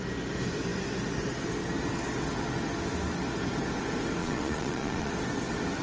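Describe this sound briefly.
Push-button ASI warm-air hand dryer running with a steady blowing whoosh.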